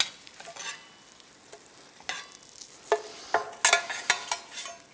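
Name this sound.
spoon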